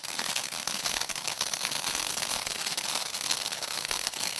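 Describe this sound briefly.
Fantasyland Fountain consumer ground fountain firework spraying.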